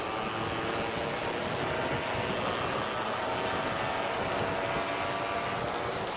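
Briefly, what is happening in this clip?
Several moped engines running and revving on the move, their pitches rising and falling and overlapping, over a steady noisy rush.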